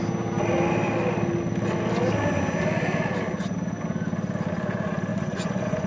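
Electric motor and geartrain of a 1/10-scale RC4WD Trail Finder 2 crawler whining as the truck crawls over rocks, the whine rising and falling with the throttle in the first few seconds. Underneath is a steady, rapidly pulsing low drone.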